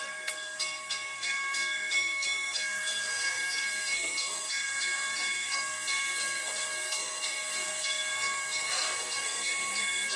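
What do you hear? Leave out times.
Ex-Victorian Railways NA class 2ft 6in gauge steam tank locomotive.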